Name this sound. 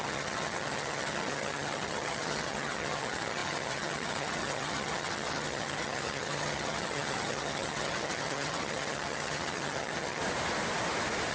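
river wave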